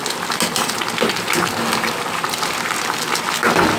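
Metal spoon stirring chunks of sweet potato porridge in a metal pot, with a few sharp clinks and scrapes against the pot; the loudest knock comes near the end.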